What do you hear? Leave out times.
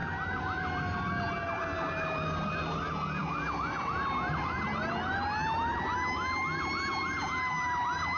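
Sirens of an ambulance and fire trucks passing in convoy: slow rising and falling wails overlap with a fast yelp.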